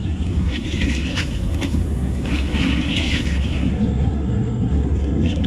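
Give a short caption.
Intermittent light crunching and rustling from a fishing rod and spinning reel being handled, over a steady low rumble.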